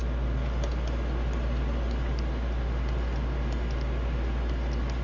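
Scattered, irregular clicks of a computer keyboard, a key pressed every half second or so, over a steady low hum.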